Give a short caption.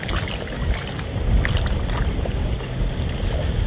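Wind buffeting the microphone in uneven gusts over choppy water lapping and slapping at the shoreline.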